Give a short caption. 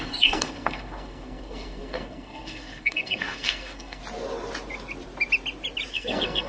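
Young chickens peeping in quick runs of short, high notes.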